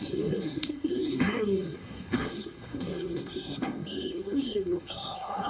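Domestic pigeons cooing, several overlapping, with repeated short high chirps from another bird over the top.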